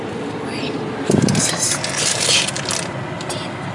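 Handling noise inside a car cabin: a knock about a second in, then rustling of paper, over the steady hum of the idling car.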